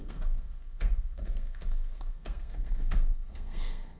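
Typing on a computer keyboard: faint, irregular key clicks as a short filename is typed.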